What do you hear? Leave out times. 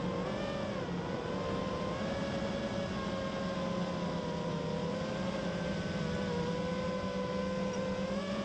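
Spedix Black Knight 210 racing quadcopter's brushless motors and propellers whining, heard from the camera mounted on the quad, the pitch rising and falling with throttle.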